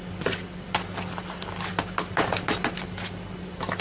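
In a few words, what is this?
rubber stamp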